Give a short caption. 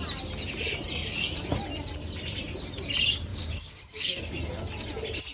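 Short, high chirping calls now and then over a steady low background rumble.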